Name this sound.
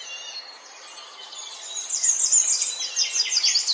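birds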